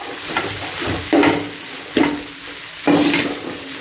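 Metal spatula stirring crumbled idli upma in a metal kadai, knocking and scraping against the pan's side about once a second, four strokes in all, each with a short metallic ring.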